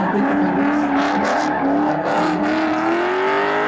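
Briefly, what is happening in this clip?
Ford Mustang drift car's engine revving hard, its pitch rising and falling as it drifts, with tyre squeal.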